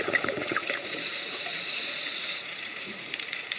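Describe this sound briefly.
Scuba diver breathing through a regulator underwater: about five long gurgling streams of exhaled bubbles, with quieter hissing between them.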